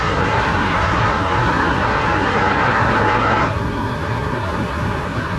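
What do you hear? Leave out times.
Car driving on an open road: steady tyre and wind noise.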